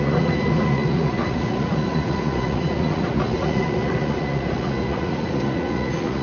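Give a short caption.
Plasma electrolytic oxidation cell pulsed at 1000 Hz: a steady high whine at the pulse frequency, with faint crackling from the microdischarges on the sample. Under it runs a steady low machine hum.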